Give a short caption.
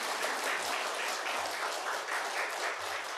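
Congregation applauding.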